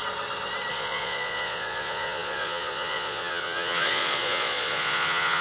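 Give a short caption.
Radio-controlled 1/10-scale model truck driving, its drive motor and gears whining. The whine rises to a steady high pitch and falls away again several times, with two long loud runs.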